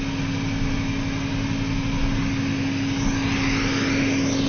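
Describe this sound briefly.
WYZE robot vacuum running, heard up close from on top of its lidar unit.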